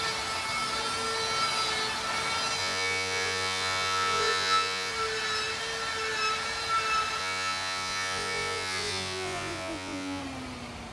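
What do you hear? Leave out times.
Electric die grinder with a burr bit carving and smoothing the inside curves of an ice sculpture.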